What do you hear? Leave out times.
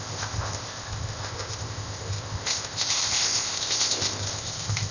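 Campfire burning in a small fire pit, crackling and popping continuously over a steady low hum.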